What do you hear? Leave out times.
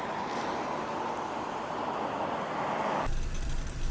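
A car passing through the intersection.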